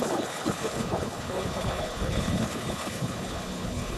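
Scale RC model of a Boeing CH-47 Chinook hovering, its tandem-rotor drive giving a steady high whine over a rotor rumble, with a voice talking over it.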